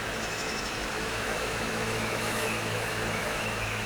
Innsbruck, vogelweide, Waltherpark, Österreich - Frühling im Waltherpark/vogelweide, Morgenstimmung
walther, park, vogel, weide, vogelgezwitscher, autoverkehr, stadtgeräusche, singende vögel, winterzeit gegen 5:44, waltherpark, vogelweide, fm vogel, bird lab mapping waltherpark realities experiment III, soundscapes, wiese, parkfeelin, tyrol, austria, anpruggen, st.